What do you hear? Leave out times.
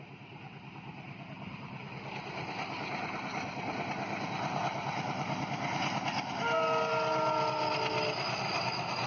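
Indian Railways WDM3D diesel-electric locomotive approaching with a passenger train, its engine and the rolling train growing steadily louder.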